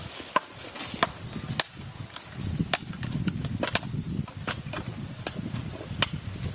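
A large knife chopping into a wooden stick, sharp single knocks about one to two a second at an uneven pace.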